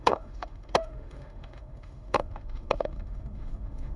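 Sharp knocks and clunks from a car jolting over a rough lane, four of them at uneven intervals, each with a brief ring. A steady low rumble of the car running underneath.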